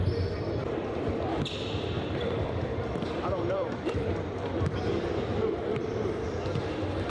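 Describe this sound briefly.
A basketball being dribbled on a hardwood gym floor, with repeated bounces echoing in a large hall, over continuous chatter from the people around the court.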